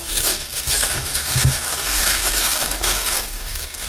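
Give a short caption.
Tissue paper rustling and crinkling as it is unfolded and pulled off a wrapped item.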